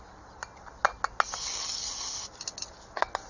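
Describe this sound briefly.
Aerosol brake cleaner spraying from its can in short bursts.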